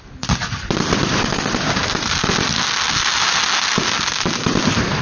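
Aerial firework shells bursting: a bang, then a fast run of pops from about a second in that builds into a dense crackle from crackling stars, with a couple of sharper bangs near the end.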